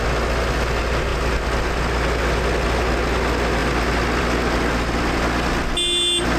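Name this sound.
tractor engine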